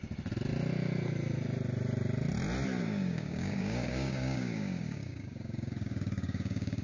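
Motorcycle engine running and being revved in place. The pitch rises and falls in two revs in the middle, eases off, then picks up again near the end.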